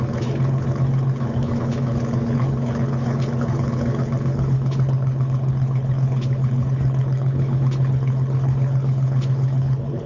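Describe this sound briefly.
Hyundai Genesis Coupe 3.8 V6 engine idling just after start-up, heard at the exhaust.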